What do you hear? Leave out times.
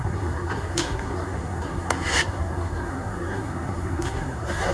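Close-up eating sounds.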